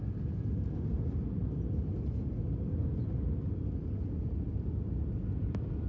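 Cabin noise of an Airbus A319 rolling out on the runway just after touchdown: a loud, steady, deep rumble from the landing gear on the runway and the engines, with one short click near the end.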